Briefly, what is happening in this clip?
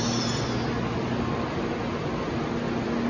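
Doctor Yellow 923-series Shinkansen inspection train rolling slowly along a station platform, with continuous running noise.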